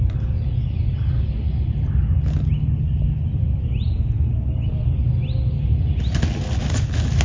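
Puppy's paws scratching and digging in loose pine needles on plastic-wrapped pine-straw bales, a dense crackling rustle with sharp clicks starting about two-thirds of the way in. Before that, a few faint bird chirps over a steady low outdoor rumble.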